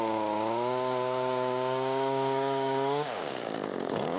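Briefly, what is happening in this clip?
Battery-powered chainsaw cutting through a wooden post or beam at an angle.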